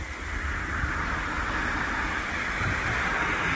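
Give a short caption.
A vehicle passing by.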